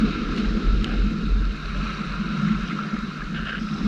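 Wind rumbling unevenly on the microphone, over a faint steady wash of small waves at the shoreline.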